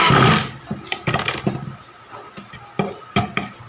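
Black & Decker GC1800 18 V cordless drill/driver driving a wood screw into a board: the motor runs for a moment, then stops with a short, loud burst of noise. Scattered light clicks and knocks follow as the driver is handled on the screw, with another short burst near the end.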